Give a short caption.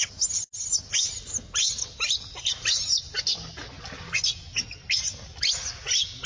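Baby macaque screaming in distress.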